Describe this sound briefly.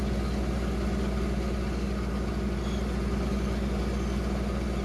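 Fishing trawler's engine running, a loud steady low drone with a constant hum that does not change pitch.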